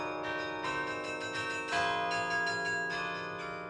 Carillon de l'abbatiale de St-Amand-les-Eaux - Abbatiale de St-Amand-les-Eaux
Abbatiale de St-Amand-les-Eaux
Maître carillonneur : Charles Dairay